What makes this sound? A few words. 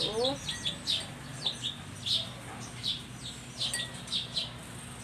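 bird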